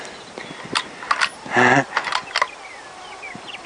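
A run of about six sharp clicks over a second and a half, typical of a rifle bolt being worked to chamber the next round after a shot. A brief voice sound falls among them, and faint bird-like chirps come near the end.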